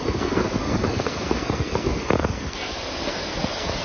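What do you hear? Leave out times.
Surf washing up on a sandy beach, with wind buffeting the microphone.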